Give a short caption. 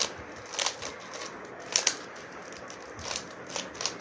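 Plastic 3x3 Rubik's cube being turned by hand.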